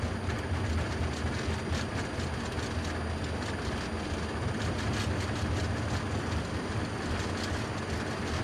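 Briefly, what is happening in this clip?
Airbus A330-300 at takeoff thrust, accelerating down the runway, heard inside the cockpit: a steady deep rumble of engines and rolling wheels, with a run of light rapid knocks from the wheels on the runway surface.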